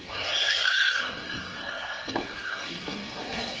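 Sliced onions and masala sizzling in a frying pan as a spatula stirs them. About half a second in, a loud, high, wavering cry lasting about a second rises and then falls over the frying, with fainter cries after it.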